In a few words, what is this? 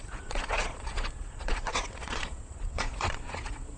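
shovel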